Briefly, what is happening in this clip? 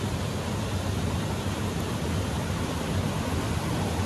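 Snowmelt stream or small waterfall rushing steadily.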